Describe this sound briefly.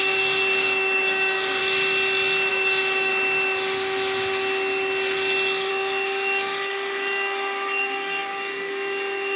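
Handheld vacuum cleaner switched on.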